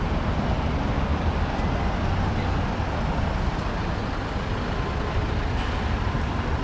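Busy city street ambience in the rain: a steady rumble of road traffic with a continuous hiss.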